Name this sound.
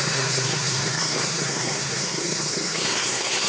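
ambient noise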